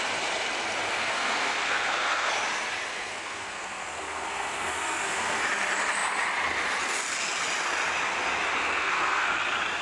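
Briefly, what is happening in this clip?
00 gauge model trains running on metal sectional track: a steady whirr of small electric motors and wheels on the rails.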